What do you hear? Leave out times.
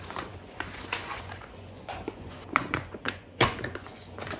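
Plastic food packets and a paper grocery bag crinkling and rustling as groceries are handled and unpacked, in irregular bursts with light knocks as items are set down.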